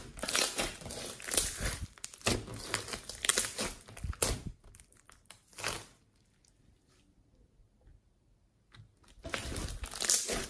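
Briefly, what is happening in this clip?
Hands squeezing, pressing and stretching glossy slime studded with small foam beads, giving dense runs of sticky clicks and pops. There are short pauses between handfuls.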